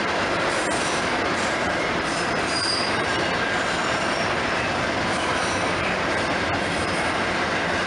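Double-stack intermodal container train rolling past, a steady noise of steel wheels on rail with brief high-pitched wheel squeals, the sharpest a little over two and a half seconds in.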